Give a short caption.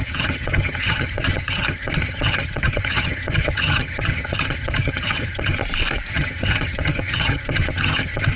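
Running footsteps pounding in a fast, even rhythm, with the handheld camera knocking and jostling at each stride.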